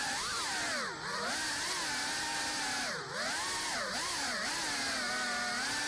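GEPRC Cinelog 35 cinewhoop's brushless motors and ducted propellers whining. The pitch dives and climbs back several times, about five swoops, with the hardest dips about a second in and around three seconds in, as the throttle is cut and reapplied in the manoeuvres. It settles to a steadier hum near the end.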